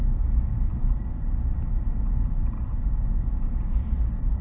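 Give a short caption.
Steady low rumble of background recording noise with a faint steady hum, unchanging throughout.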